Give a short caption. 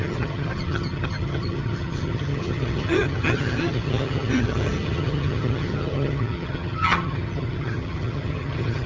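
Narrowboat's diesel engine running steadily under way, a low even drone.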